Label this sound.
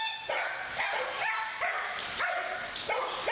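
dog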